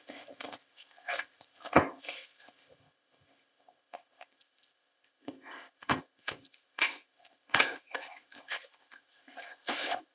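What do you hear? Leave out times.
Hands handling Upper Deck Premier hockey card boxes and their packaging: scattered knocks and taps as the metal box tins are moved and stacked.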